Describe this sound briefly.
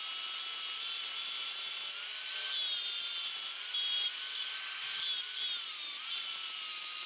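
Electric angle grinder grinding a bar of car leaf-spring steel with an abrasive disc. The motor's steady high whine mixes with the hiss of the disc on the metal.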